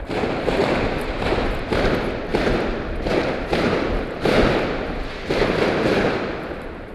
Ln., Xinxing Rd., Beitou Dist., Taipei City - Firework
Firework, Binaural recordings, Sony PCM D50 + Soundman OKM II
Taipei City, Taiwan, 20 October 2013